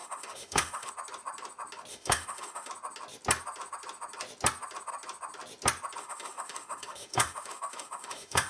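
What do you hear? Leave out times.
Galloway 1/3-scale model hit-and-miss engine, a single-cylinder horizontal engine, running.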